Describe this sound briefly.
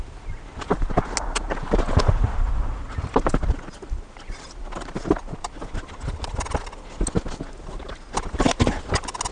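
Work boots stepping on a concrete floor, with irregular knocks and taps.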